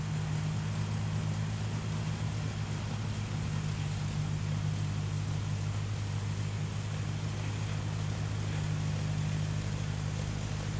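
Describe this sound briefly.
1955 Ferguson TO35 tractor's engine running under load as it powers a snowblower through wet snow: a steady, low drone.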